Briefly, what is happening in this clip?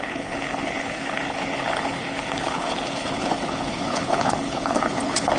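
Nissan X-Trail driving along a gravel road, its tyres crunching and crackling on the loose stones.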